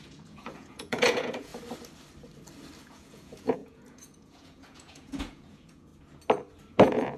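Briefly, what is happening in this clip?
Utensils clattering: chopsticks and scissors knocking against a bowl and a tabletop in a series of separate clinks and knocks.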